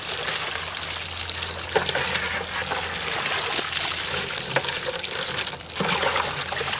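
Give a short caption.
Water from a garden hose running and trickling into a plastic bucket of red clay dirt, with sloshing as the muddy wash water is poured off from one bucket into another: clay being washed out of classified gravel before it goes through a sluice.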